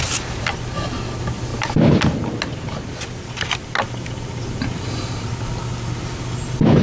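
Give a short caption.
Savage 111 bolt-action rifle in .30-06 firing.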